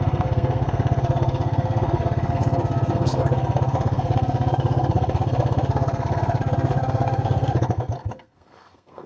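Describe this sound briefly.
Suzuki LT160 Quad Runner's single-cylinder four-stroke engine running steadily as the quad is ridden.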